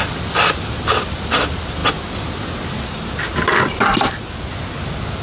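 Light metallic clicks and scrapes, about two a second, from the fuel filter and its sediment bowl being worked loose by hand on a Ford 1910 tractor's diesel engine. About three seconds in comes a quick run of four or five louder metal clinks.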